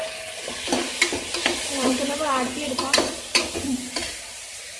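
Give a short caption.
Chopped tomatoes sizzling in hot oil with onions and green chillies in a pressure cooker, being stirred with a spatula that clicks and scrapes against the metal pot.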